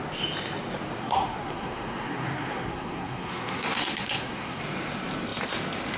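A glass cup set down on a wooden plate with one sharp clink and a short ring about a second in, then crisp crackling rustles of a tea-bag wrapper being torn open and handled, in two short spells.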